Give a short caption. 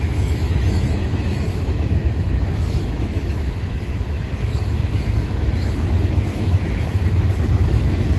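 Florida East Coast freight train's hopper cars and autoracks rolling past at close range.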